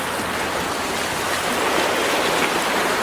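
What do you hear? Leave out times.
Sea surf washing against coastal rocks: a steady rushing that swells and eases gently.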